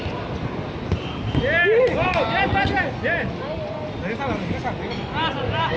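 Players shouting and calling out during a pickup beach soccer game, with the loudest call about two seconds in and more calls near the end, over a steady outdoor background, with a couple of dull thuds among the calls.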